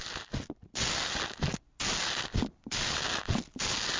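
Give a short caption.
Slime being squeezed and pressed by hand, giving wet squishes and dense runs of crackling pops and crunches as a bubbly green slime is poked.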